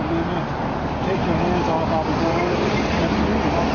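A person talking over steady street traffic noise.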